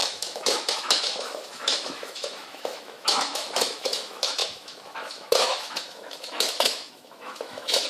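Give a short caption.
A litter of young puppies and their American Staffordshire terrier mother at play: the puppies yip and whimper in bursts, mixed with short sharp clicks and scuffles on a hardwood floor.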